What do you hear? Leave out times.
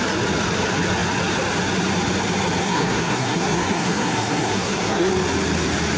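Diesel engine of a Mitsubishi Fuso dump truck running steadily as the truck drives slowly over rough dirt.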